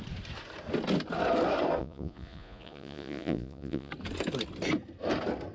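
Wind rumbling on the microphone aboard a small boat at sea, with a rushing burst of noise about a second in and a few sharp knocks later on.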